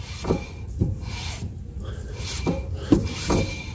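Brake shoes rubbing lightly against a new rear brake drum on a 2005 Honda Civic as the drum is turned by hand: a faint scraping in several short strokes. It is the light drag of correctly adjusted self-adjusting drum brakes.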